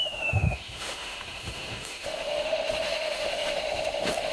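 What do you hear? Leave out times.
Night-time forest ambience: a steady high chirring of insects.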